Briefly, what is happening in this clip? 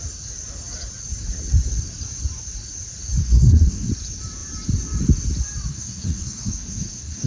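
Steady high-pitched chorus of crickets and other insects on an August evening.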